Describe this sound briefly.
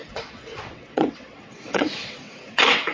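Espresso tamper pressed hard into a portafilter basket of ground coffee.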